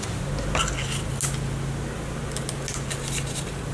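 A few short, sharp clicks and taps of stiff cardstock being handled and pressed into place, the loudest about one and a half seconds in, over a steady low hum.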